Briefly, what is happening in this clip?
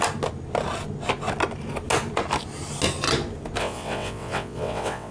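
Scissors cutting open a cardboard-and-plastic toy box.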